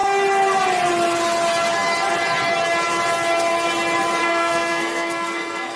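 A train horn sounding one long blast over rumbling noise, its pitch dropping slightly about a second in and then holding steady.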